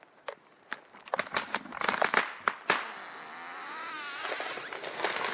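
Spruce trunk cracking and popping at the hinge as the wedged tree begins to tip over, a quick run of sharp snaps about a second in. This is followed by a rising rush of its branches sweeping through the neighbouring crowns as it falls, with a wavering creak in the middle.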